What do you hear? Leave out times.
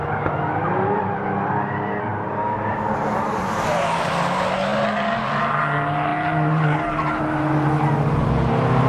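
Several sports cars' engines and exhausts at track speed through a corner, their overlapping engine notes rising and falling as they pass.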